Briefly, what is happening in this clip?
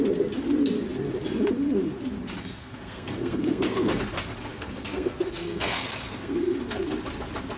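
Norwich cropper pigeon, crop puffed up, cooing over and over in low rolling phrases.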